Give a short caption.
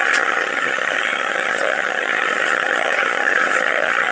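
Steady outdoor background noise with faint distant voices in it, moderately quiet and unchanging.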